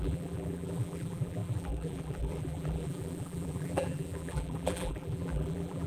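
Stir-fry chicken and vegetables sizzling in a frying pan under a glass lid, a steady sizzle over a low hum, with two light clicks about four and five seconds in.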